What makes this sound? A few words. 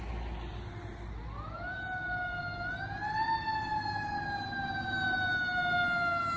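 siren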